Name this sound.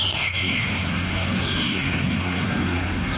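bird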